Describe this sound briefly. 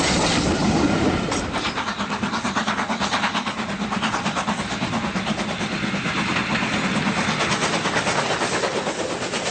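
Preserved green passenger coaches of a six-coach steam-hauled train rolling past close by, their wheels clicking over the rail joints.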